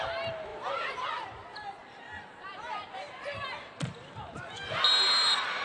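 Volleyball rally on an indoor court: athletic shoes squeak on the floor in short chirps, with one sharp ball hit about four seconds in. About five seconds in comes a brief loud referee's whistle, ending the rally on a point.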